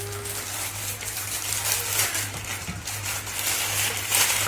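Plastic packaging bags rustling and crinkling as a laptop sleeve is pulled out of its clear bag, loudest near the end, over a steady low hum.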